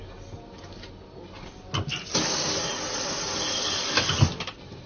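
Kitchen tap running for about two seconds, filling a small stainless cup with water, starting and stopping abruptly. There is a knock just before the water starts and another as it stops.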